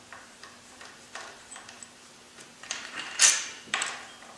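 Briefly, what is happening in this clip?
Irregular metallic clinks and taps as loosened T45 Torx bolts are worked out of a VW six-speed manual transmission case by hand and set down.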